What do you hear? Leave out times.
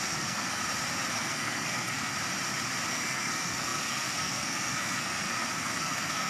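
Muddy floodwater pouring over a concrete spillway: a loud, steady, unbroken rush of water.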